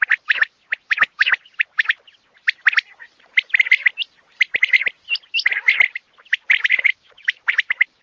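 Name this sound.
quail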